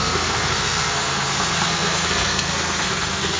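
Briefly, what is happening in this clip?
Tractor engine running steadily as it pulls a Fransgard Ti 6000 cam rake spreading straw.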